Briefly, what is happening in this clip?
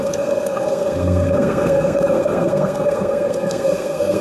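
Scuba regulator breathing recorded underwater.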